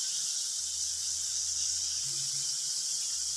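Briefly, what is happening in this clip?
Spice-flour-coated chicken pieces frying in hot oil in a frying pan: a steady, even sizzling hiss.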